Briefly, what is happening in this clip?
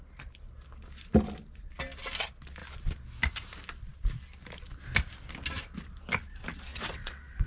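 Hand digging tools striking and scraping stony soil.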